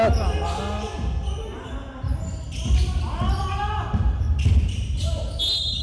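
Basketball dribbled on a hardwood gym floor, thudding in a large hall. Near the end a referee's whistle blows one steady high note, stopping play for a blocking foul.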